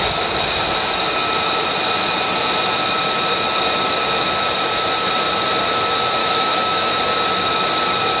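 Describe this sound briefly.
F-35B's Pratt & Whitney F135 jet engine running on the ground, a steady high whine over a rushing roar.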